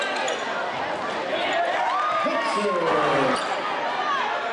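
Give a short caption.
Basketball game in a gymnasium: the ball being dribbled on the hardwood court and sneakers squeaking, mixed with players' and spectators' voices echoing in the hall.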